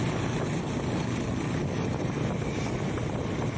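Motorcycles riding along at steady speed: a low, even engine drone mixed with wind rushing over the microphone.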